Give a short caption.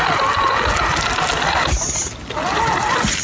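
Electric motor and geared drivetrain of a scale RC rock crawler (Vaterra Ascender with SCX10 axles) whining in bursts of throttle as it crawls, with short pauses between the bursts.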